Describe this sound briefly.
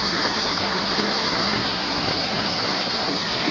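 Steady rush of flowing water, an even noise with no breaks.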